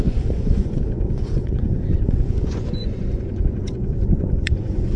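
Steady low wind noise buffeting the microphone on an open kayak at sea, with two sharp clicks: one right at the start and one near the end.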